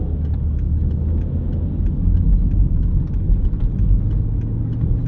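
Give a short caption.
Inside a BMW's cabin: the engine runs steadily.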